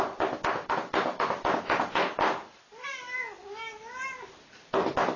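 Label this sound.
cat spanking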